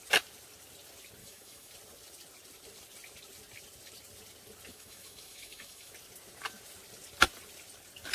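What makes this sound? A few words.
tool strikes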